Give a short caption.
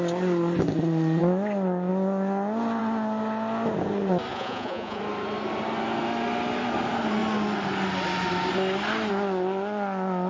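Renault Clio rally car's engine running hard at high revs, the pitch climbing and dropping again and again with gear changes and braking, with tyre noise beneath.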